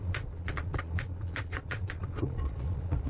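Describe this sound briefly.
Kitchen knife chopping celery, cherry tomatoes and apple on a plastic cutting board.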